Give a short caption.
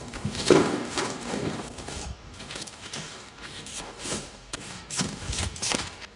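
A long cardboard box being handled and opened on a table saw top: several sharp thunks as the box is set down and knocked about, with rustling and scraping of the cardboard flaps and packing in between.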